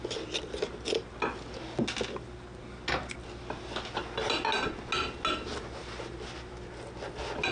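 A steel knife blade prying and scraping under a boot's metal heel rim and along the leather sole, making irregular small metallic clicks and clinks. A cluster of louder ringing clinks comes about four and a half seconds in. The heel rim is being worked loose so it can be kept and refitted.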